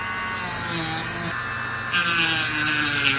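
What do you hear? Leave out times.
Small handheld rotary tool with a thin cut-off disc cutting into a plastic capsule-toy shell: a motor whine whose pitch wavers as the load changes, with the hiss of cutting, easing off a few times before stopping suddenly.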